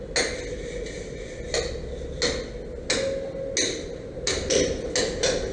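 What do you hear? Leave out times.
Hammer blows on a building site.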